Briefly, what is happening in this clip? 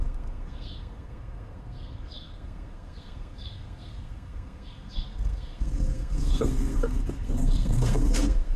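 Tropical forest ambience.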